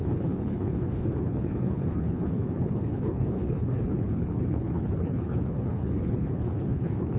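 Steady low rumble of an airliner cabin in flight, engine and airflow noise at an even level throughout.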